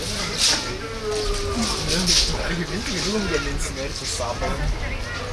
audresseles, markttag, musiken
mittags auf dem markt, stimmen von passanten, plötzliches einsetzen der beschallungsanlage eines musikstandes - musik cuts original
fieldrecordings international:
social ambiences, topographic fieldrecordings